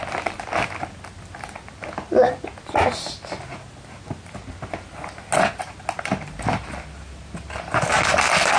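A small cardboard LEGO box being opened by hand: soft clicks and a few sharp knocks as the flap is pried and the box handled, then near the end a longer crinkling, tearing rustle as the flap comes open.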